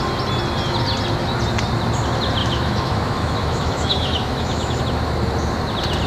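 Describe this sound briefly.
Outdoor field ambience: a steady high insect drone with scattered short bird chirps over a low steady rumble.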